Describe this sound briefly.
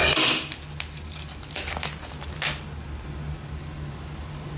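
Clear plastic wrapping crinkling and tearing as it is cut with scissors and stripped from a wristwatch and its strap, in scattered bursts with sharp clicks.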